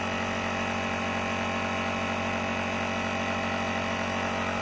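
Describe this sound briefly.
Motomaster Eliminator booster pack's built-in air compressor running steadily while inflating a car tire, the pressure climbing from about 35 to 36 PSI.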